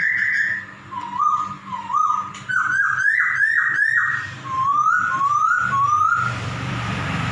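Caged poksay (laughingthrush) calling a run of rising, meow-like whistled notes: one longer note, then single upswept notes and a quick chain of them. Near the end the calls stop and a steady low rumble with hiss sets in.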